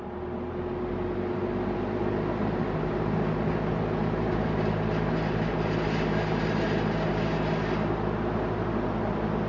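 Spartan Electric Arctic Aire all-metal box fan switched up to its high speed with a click of its push button. The motor and blades speed up over about two seconds, then run steadily with a loud rush of air and motor hum.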